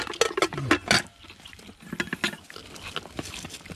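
Clicks and clatter of people eating a meal, loudest in the first second or so, with a short sound falling in pitch among them, then fainter scattered clicks.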